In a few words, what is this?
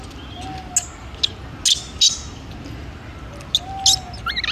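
animal calls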